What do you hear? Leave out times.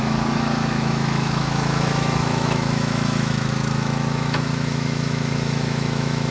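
Exmark 36-inch commercial walk-behind mower's engine running steadily just after starting.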